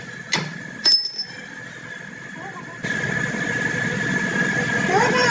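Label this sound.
machine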